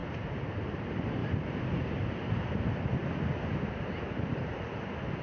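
Strong wind buffeting the microphone, a loud steady rumble, over choppy lake waves washing onto a sandy shore.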